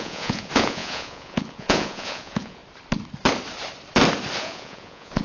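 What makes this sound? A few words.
fireworks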